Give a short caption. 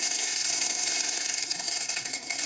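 Hollowing cutter scraping the inside of a spinning wooden hollow form on a lathe, played back sped up, which turns it into a rapid, high rattling chatter.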